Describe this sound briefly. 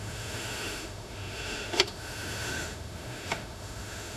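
Vise grips clamped on a broken-off cylinder head bolt, clicking and scraping against the metal as the bolt is worked loose from the aluminium block of a 1963 Evinrude 18 hp Fastwin outboard.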